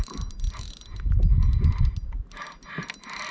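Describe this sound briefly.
Spinning reel being cranked to retrieve line.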